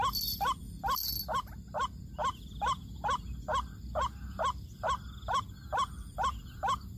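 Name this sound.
waterhen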